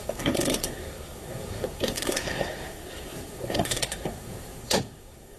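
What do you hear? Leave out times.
Ratcheting torque wrench tightening the stainless nylock nuts on outboard mounting bolts to 35 foot-pounds: short spells of ratchet clicking with pauses between strokes.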